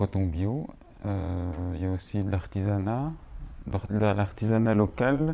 Court-St.-Étienne, Belgique - Couleurs Sud
Couleurs Sud is a fair trade shop. The owner explains what is this kind of shop and where the objects come from.
Children (6 years) ask questions to the owner as they are learning to become reporters !